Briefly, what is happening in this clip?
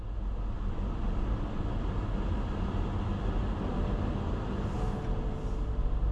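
Car driving on a snow-covered road, heard from inside the cabin.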